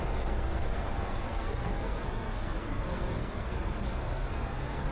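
Steady outdoor riverbank ambience: insects chirping over a continuous hiss with a low rumble underneath.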